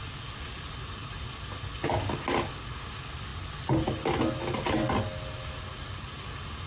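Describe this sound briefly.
Marinated beef strips sizzling steadily in oil in a frying pan.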